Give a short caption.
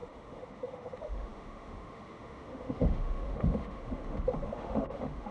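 Water splashing and lapping around a sit-on-top fishing kayak on choppy sea, with paddle strokes dipping into the water.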